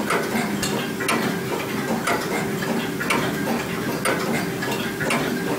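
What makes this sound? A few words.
grandfather clock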